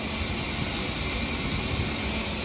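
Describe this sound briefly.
Compressed natural gas rushing from a CNG dispenser through the fuel hose into a vehicle's tanks.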